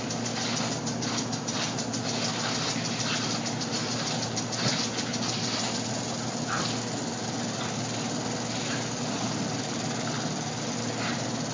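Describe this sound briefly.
Lawn sprinkler on a garden hose spraying water with a steady hiss, with many faint ticks through it.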